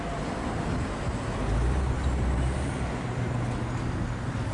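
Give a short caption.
Road traffic running past.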